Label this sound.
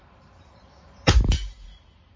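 rifle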